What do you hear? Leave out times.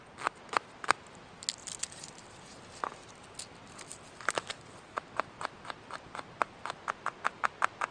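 Knife chopping shallots on a chopping board. It starts with a few scattered cuts.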